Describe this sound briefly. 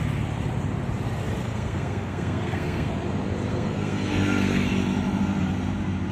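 Street traffic: vehicles passing on the road.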